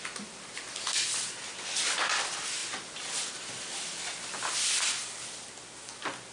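Papers and pens being handled on a table: a handful of short, sharp rustles and knocks, with a longer paper rustle about five seconds in.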